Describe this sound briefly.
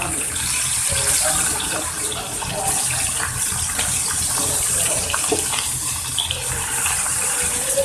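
Hilsa fish pieces frying in hot oil in a pan, a steady sizzle, while they are turned over with metal tongs.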